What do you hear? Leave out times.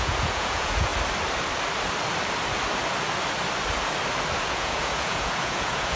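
Steady, even rushing noise.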